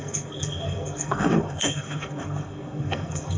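Table knife scraping cheese spread across a slice of bread: faint scrapes and small ticks, with one sharper click about one and a half seconds in.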